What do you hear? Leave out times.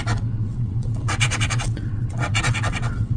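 A gold coin scraping the latex coating off a scratch-off lottery ticket in quick back-and-forth strokes. The strokes come in about five bursts with brief pauses between them.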